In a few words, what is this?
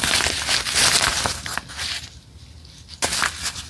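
fabric tearing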